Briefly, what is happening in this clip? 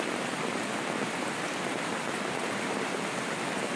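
Steady hiss of heavy rain falling.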